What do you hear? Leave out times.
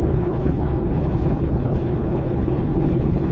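Airliner cabin noise at cruise, heard inside the cabin: a steady, even low rumble and rush of engine and airflow noise.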